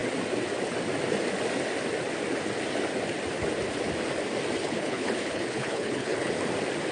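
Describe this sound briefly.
Fast-flowing river current rushing steadily.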